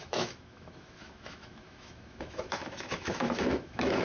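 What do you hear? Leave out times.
Metal brake tools, a disc brake pad spreader and brake spring pliers, clattering and knocking against a hard plastic tool case as they are lifted out and handled.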